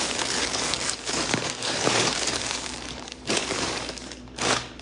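Plastic packaging crinkling and rustling as a robe in a clear plastic bag is handled against a black plastic mailer bag, with two sharper crackles near the end.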